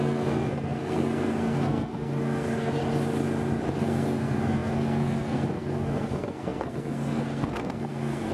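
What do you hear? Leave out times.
Big-block Ford 460 V8 of a Raider 26 powerboat running at a steady high speed.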